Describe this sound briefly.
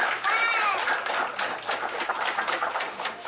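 Small group applauding by hand, with a voice or two calling out over the clapping.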